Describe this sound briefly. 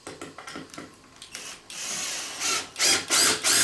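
Power drill driving a screw down through a timber floorboard: a few short trigger bursts.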